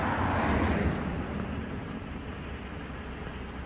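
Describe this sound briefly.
Road traffic on damp asphalt: vehicles pass by one at a time, each swelling up and fading away.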